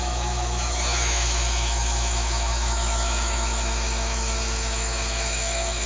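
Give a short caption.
Electric bench buffer running with a steady hum.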